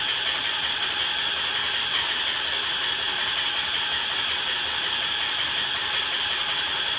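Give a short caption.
Steady hiss of a robotic duct-coating sprayer's nozzle atomizing encapsulant onto fiberglass duct board, with a faint steady whine mixed in.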